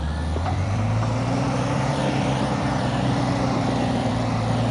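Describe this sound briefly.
CAT D7R bulldozer's diesel engine running steadily under load as it pushes through brush.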